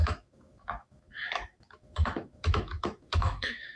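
Typing on a computer keyboard: about eight irregular keystrokes.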